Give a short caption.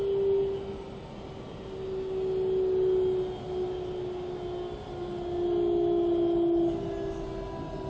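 Keikyu N1000-series electric train heard from inside the passenger car: a steady whine from its Siemens GTO traction equipment, sliding slowly down in pitch, over the running noise of wheels on rail. The whine swells louder several times.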